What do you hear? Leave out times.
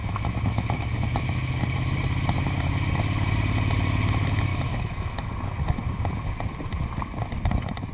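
1976 Moto Guzzi Convert's air-cooled V-twin running under way on a dirt road.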